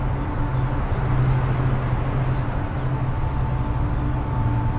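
A steady low hum, with a fainter higher tone held above it.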